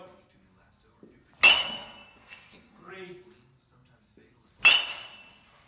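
Two hits of a baseball bat on a ball, sharp cracks about three seconds apart, each with a brief ringing tail.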